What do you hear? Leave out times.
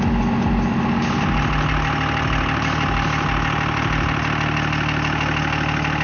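The 5.9-litre Cummins 24-valve inline-six diesel of a 2001 Dodge Ram 2500, idling steadily.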